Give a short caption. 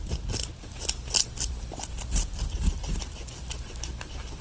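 Guinea pig biting and chewing raw carrot.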